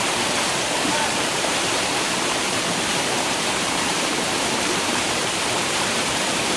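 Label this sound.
waterfall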